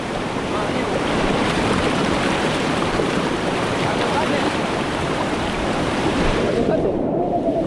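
Swollen, muddy river rapids rushing loudly and steadily around people wading in the current. Near the end the sound briefly goes dull and muffled.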